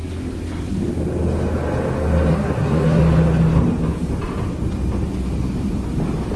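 Rail-mounted crane's engine running steadily as it hoists a machine tool on its hook, working harder and louder from about two to three and a half seconds in.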